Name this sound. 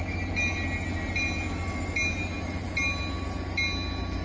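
train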